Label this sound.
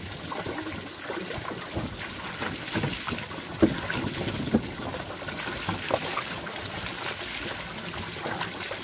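water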